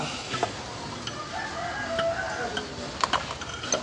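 A rooster crowing in the background, one drawn-out call in the middle. Sharp metallic clicks come from the diesel injection pump being pushed onto its mount on the engine, the loudest a little under a second before the end.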